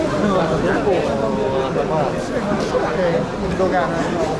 airport, dubai - languages
in-between times